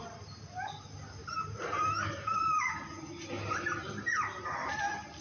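Young puppies whimpering and squealing in a string of short, high, wavering calls while they nurse and crawl around their mother. A brief scuffing noise comes near the end.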